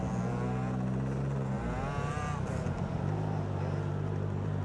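Motorcycle engines running at low speed in a dense group ride, with a steady drone; about two seconds in one engine revs briefly with a rising pitch, then the steady running resumes.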